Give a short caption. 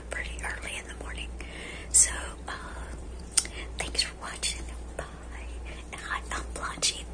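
A woman whispering close to the microphone in soft, unpitched breathy strokes, over a steady low hum.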